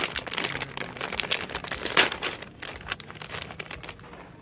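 A Cheetos snack bag's plastic wrapper crinkling as it is pulled open by hand. Dense crackling for the first two and a half seconds, with the loudest crackle about two seconds in, then lighter, sparser rustling.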